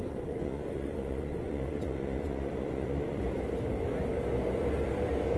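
Massed drone of IAME X30 two-stroke kart engines running on the track, one steady blended note that grows gradually louder.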